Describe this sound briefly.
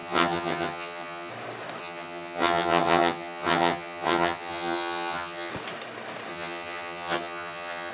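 Industrial sewing machine stitching leather in about nine short runs.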